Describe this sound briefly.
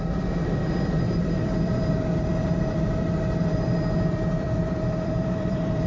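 Helicopter cabin noise in level flight: the steady drone of the engine and rotors, with a steady high whine over it.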